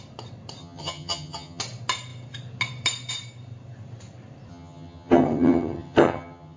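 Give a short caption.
A metal spoon clinking and scraping against bowls as flour is scooped out and tipped into a ceramic mixing bowl.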